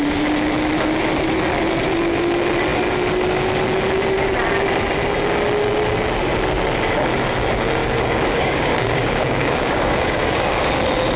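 Traction motors and gearing of a JR East 205-series electric train's motor car whining in one tone that rises steadily in pitch as the train gathers speed, over loud wheel-and-rail running noise, heard from inside the carriage.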